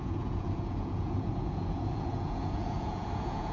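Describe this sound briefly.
Car travelling at highway speed, heard from inside: a steady low rumble of tyre and engine noise.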